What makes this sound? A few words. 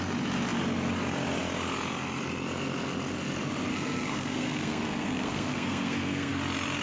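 kart engine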